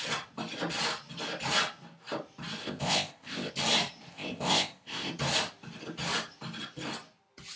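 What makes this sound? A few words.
hand plane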